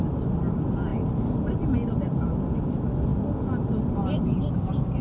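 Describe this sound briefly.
Steady low rumble of road and engine noise heard inside a moving car's cabin.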